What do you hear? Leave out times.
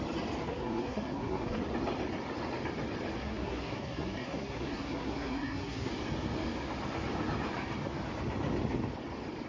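Freight train of covered freight wagons passing close by along the platform, its wheels rumbling steadily on the rails.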